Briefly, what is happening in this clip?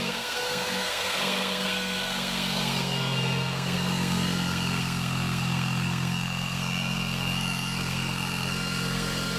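Corded jigsaw running steadily as it cuts through a sheet of black HDPE plastic, a continuous motor whine with the blade working through the plastic.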